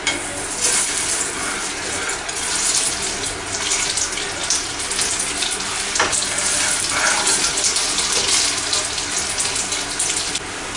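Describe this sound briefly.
A dumpling sizzling and crackling in hot oil in a frying pan, with scattered pops.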